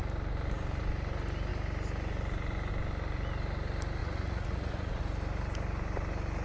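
Steady low mechanical drone with even, unchanging pitch, and a few faint high chirps over it.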